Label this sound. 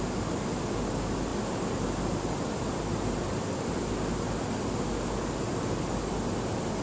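background noise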